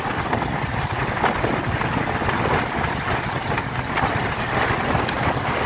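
Passenger train running along the track, heard from an open carriage window: a steady low rumble of the wheels on the rails, with scattered faint clacks and wind rushing past the microphone.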